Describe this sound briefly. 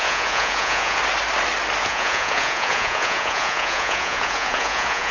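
A large auditorium audience applauding.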